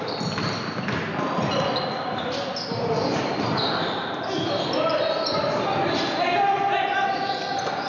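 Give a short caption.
A basketball bouncing on a hardwood gym floor during play: repeated sharp dribble knocks, with players' voices calling out and echoing in the large hall.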